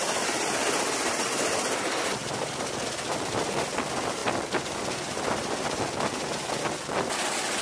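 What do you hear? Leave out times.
CMV-22B Osprey's twin turboshaft engines and proprotors running, a loud steady rush of rotor and engine noise.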